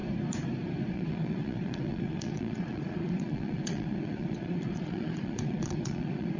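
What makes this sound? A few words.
lock pick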